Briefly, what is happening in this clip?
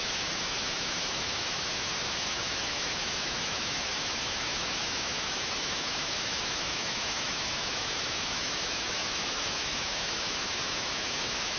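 Steady static hiss like white noise, bright and unchanging in level, with no tones or breaks.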